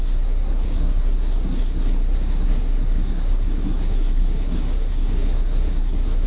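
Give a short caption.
Passenger ferry's engines running steadily, heard on board as a loud low drone with a faint steady hum over it, and wind on the microphone.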